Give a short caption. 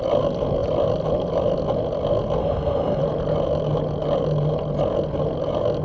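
Bicycle rolling along a paved path, heard through a bike-mounted camera: a steady drone of tyre and wind noise, with a low hum that comes and goes and a few faint ticks.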